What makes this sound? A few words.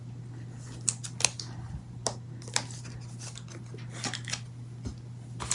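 card pack wrapper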